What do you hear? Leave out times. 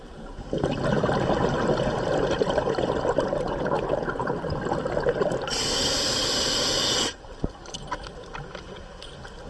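Scuba diver breathing through a regulator underwater.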